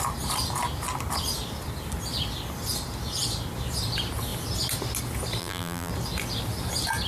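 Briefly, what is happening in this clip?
Handling sounds of PVC pipe gluing: irregular small clicks and taps of plastic fittings and a primer dauber being worked.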